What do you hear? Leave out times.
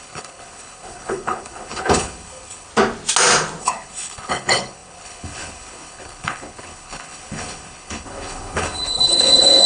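Metal knocks and clanks as aluminum bar stock is set in a Kurt milling vise and the vise handle is worked.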